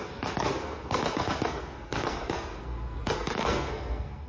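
Aerial fireworks going off in a rapid, uneven string of sharp bangs, each trailing off briefly. The bangs come in clusters, with a short pause a little past halfway, and the loudest fall near the end.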